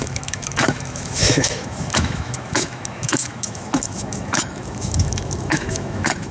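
TOPS Bushcrafter Kukuri 7 kukri knife cutting down the side of a standing branch in short, sharp strokes, shaving wood off it, a little under two cuts a second.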